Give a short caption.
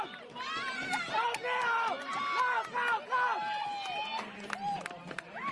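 Loud, high-pitched excited shouting as runners sprint to the finish of a 600 m track race, over crowd noise.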